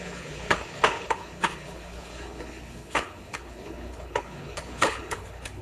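Irregular light clicks and knocks of a Mercedes-Benz 722.9 transmission's ISM (intelligent servo module) being wiggled and pressed onto the transmission, working its splines onto the selector shaft until it seats. The clicks start about half a second in and come unevenly through the rest.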